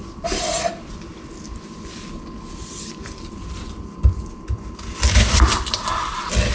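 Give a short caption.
A chef's knife slicing through an onion on a bamboo cutting board.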